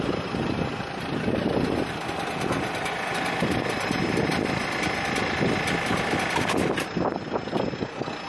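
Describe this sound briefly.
Wind buffeting the microphone in irregular gusts over the steady running of a small boat's engine.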